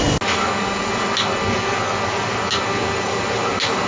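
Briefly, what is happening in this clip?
Spoon clicking against an appe pan while batter is spooned into its cavities.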